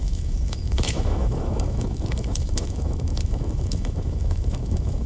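Fire burning with a steady low rumble and frequent sharp crackles and pops. A louder pop comes about half a second in, followed by a brief rush of flame.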